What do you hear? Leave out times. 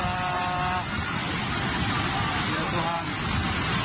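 Swollen flash-flood river rushing past, a loud, steady noise of muddy water throughout.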